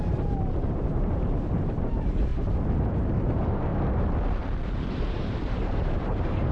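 Strong wind buffeting the microphone: a loud, steady rumble with no let-up.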